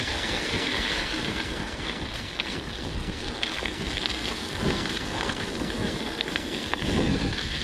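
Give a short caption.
1993 Mongoose Amplifier full-suspension mountain bike ridden over a trail: tyre rumble and rattling of the bike over rough ground, with wind buffeting the microphone.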